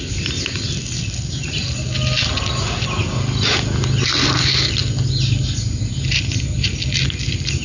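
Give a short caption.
Cats crunching dry kibble on concrete: many small, irregular clicks.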